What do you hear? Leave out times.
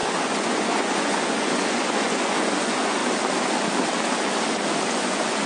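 Steady rush of a swollen, muddy river in flood, with heavy rain falling.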